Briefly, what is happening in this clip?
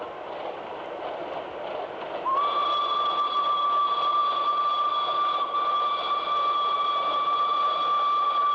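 Steam locomotive whistle.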